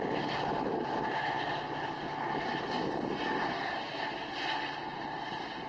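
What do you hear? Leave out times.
Metra commuter train pushed by its diesel locomotive at the rear, moving away: a steady engine drone with several held tones that fades as the train recedes.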